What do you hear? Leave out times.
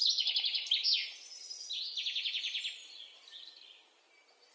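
Magpies chattering.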